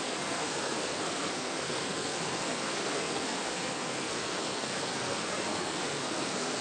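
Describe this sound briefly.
Small waterfalls and cascades on a rocky creek, white water rushing steadily over the ledges in a loud, even hiss.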